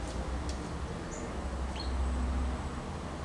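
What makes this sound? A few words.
solitaire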